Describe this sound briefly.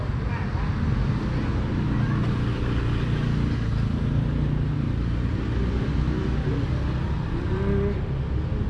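Honda NC750X motorcycle's parallel-twin engine running at low speed along with street traffic noise, a steady low rumble throughout.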